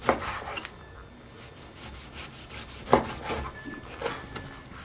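Chef's knife slicing through raw beef and knocking on a wooden cutting board: a handful of short sawing strokes and taps with pauses between.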